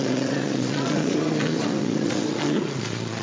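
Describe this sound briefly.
Several people talking, with scattered clicks and knocks from handling durians on a wooden table.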